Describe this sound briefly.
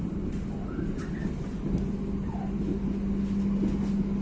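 Passenger train running: a steady rumble with a constant low hum and scattered clicks and knocks.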